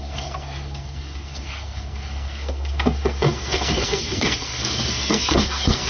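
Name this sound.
cardboard box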